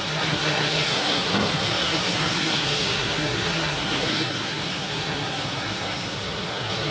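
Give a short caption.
Steady, low diesel engine hum from construction machinery.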